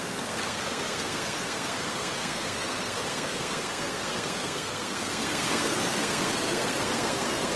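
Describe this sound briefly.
Shallow mountain creek rushing over rocks.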